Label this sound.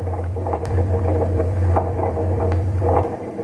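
electric hum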